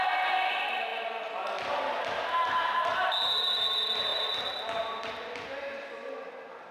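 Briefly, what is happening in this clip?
Indoor volleyball play in a sports hall: women players and spectators shouting and cheering, with thuds of the ball being served, hit and bouncing on the court.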